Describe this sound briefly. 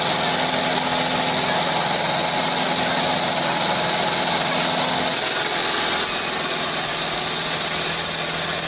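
Industrial sawmill headrig running steadily as it mills a rosewood log on the carriage: a dense high hiss with a steady low hum underneath.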